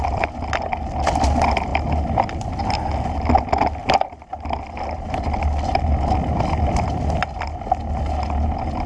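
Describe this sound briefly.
Wind rushing over the microphone of a camera moving fast along a bumpy dirt trail, with frequent rattles and knocks as it jolts over the ground.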